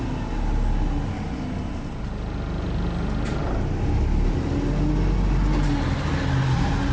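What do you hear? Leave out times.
Volvo B5LH hybrid double-decker bus driving on its four-cylinder diesel engine, heard from inside the passenger cabin: a steady low rumble with an engine note that rises and falls as the bus speeds up and eases off.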